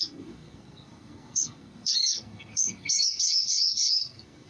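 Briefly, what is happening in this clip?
Male olive-backed sunbird calling with sharp, high chirps.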